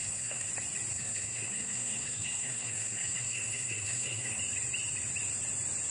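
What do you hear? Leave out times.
Insects trilling steadily at a high pitch.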